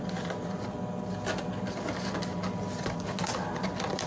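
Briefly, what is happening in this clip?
Cardboard packaging being handled: scattered light taps, scrapes and rustles as a cardboard insert is slid out of a box and set down, over a steady low hum.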